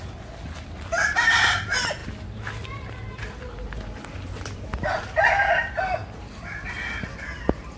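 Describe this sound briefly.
Roosters crowing.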